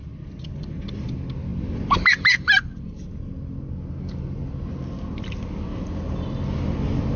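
Beagle puppy giving a short wavering whine of a few notes about two seconds in, over a steady low rumble that slowly grows louder.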